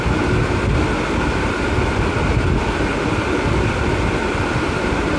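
A steady din of many bats flying about, with a few faint high tones over a low rumble.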